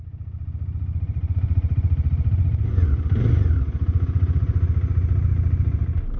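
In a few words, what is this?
motorcycle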